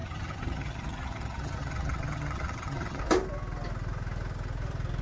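A diesel engine idling steadily with a low, fast, even pulse. A single sharp knock stands out about three seconds in.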